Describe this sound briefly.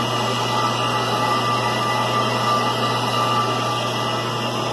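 Ammco bench brake lathe running steadily on a slow finishing cut, its bits shaving rust from the face of a spinning brake rotor: an even whirring hiss over a steady low hum.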